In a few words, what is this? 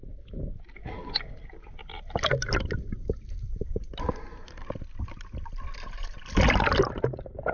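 water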